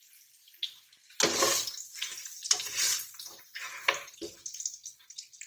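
Plastic spatula stirring and turning chicken pieces in a nonstick wok: a run of irregular scraping, shuffling strokes that start about a second in, a few louder than the rest.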